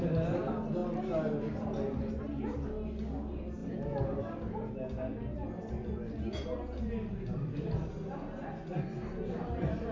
tea, cafe Čajek, slovenska ulica, maribor - one of the afternoons
Maribor, Slovenia, 8 January 2015